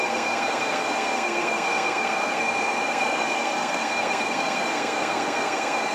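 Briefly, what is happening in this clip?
A 700 series Rail Star shinkansen rolls slowly into the platform and draws to a stop, a steady rumble and hiss. Over it a steady high whine of several tones holds.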